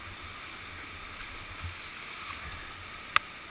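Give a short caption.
Whitewater rapids rushing steadily, an even hiss of churning river water.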